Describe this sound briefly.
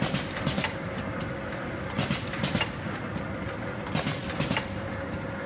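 A cappuccino and chocolate powder filling-and-packing machine running.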